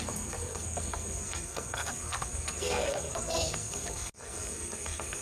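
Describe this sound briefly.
Metal spoon pressing and patting soft carrot burfi flat in a tray, with scattered light clicks and taps of the spoon against the tray over a steady faint high hiss.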